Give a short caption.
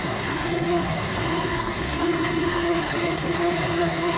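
New Holland FR920 forage harvester running steadily while chopping maize: a constant machine drone with a steady whine that does not change.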